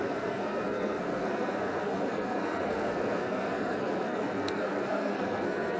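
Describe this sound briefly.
Goodman 80% gas furnace running with its X13 blower motor energized.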